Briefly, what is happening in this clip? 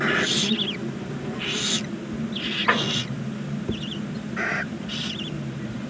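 Barn owls in a nest box: a run of rapid, high chittering twitters.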